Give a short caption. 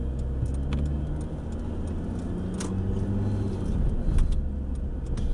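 Car being driven, heard from inside the cabin: a steady low engine and road rumble with frequent light rattles and clicks.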